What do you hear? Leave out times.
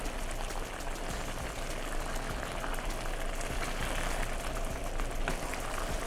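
Pot of bow-tie pasta in a thick pumpkin sauce boiling hard over high heat: a steady bubbling hiss with many small pops, as the sauce reduces and thickens around the cooking pasta.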